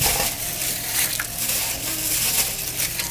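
Beef bones being lowered by hand into a large stockpot of water and spices, the water sloshing and splashing with scattered clicks and knocks.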